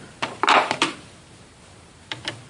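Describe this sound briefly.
Small screws being fastened by hand with a screwdriver into a laptop's metal hard-drive caddy.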